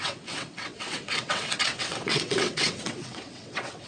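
Scissors snipping through marker-coloured paper in a faint run of short cuts, about three a second.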